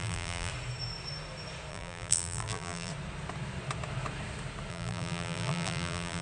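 Plastic housing of a Q Mobile Q130 Classic keypad phone clicking as it is pried and pressed apart, with one sharp snap about two and a half seconds in and a few fainter ticks, over a steady low hum.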